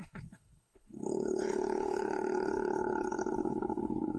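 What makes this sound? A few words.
human growl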